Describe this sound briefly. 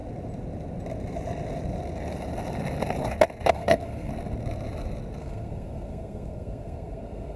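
Four-truck skateboard's wheels rolling over concrete paving with a steady low rumble.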